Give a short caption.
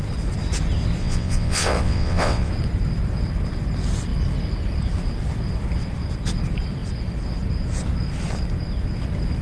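Outdoor ambience: a steady low rumble under a constant high-pitched tone.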